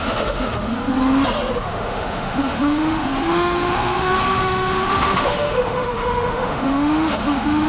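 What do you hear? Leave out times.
Toyota JZX drift car's straight-six engine, heard from inside the cabin, revving hard and rising and falling in pitch with tyres squealing through a drift.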